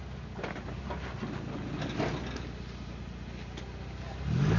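Toyota Land Cruiser FZJ80's straight-six engine running at low revs as it crawls over rock, with a brief rise in revs about four and a half seconds in.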